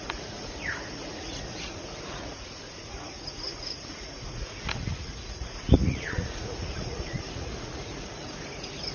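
Outdoor ambience with birds giving short, scattered chirps over a steady high hiss, and one heavy low thump about two-thirds of the way through.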